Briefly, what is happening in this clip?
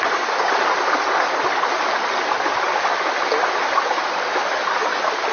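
Shallow brook babbling over and around stones: a steady, close rush of flowing water.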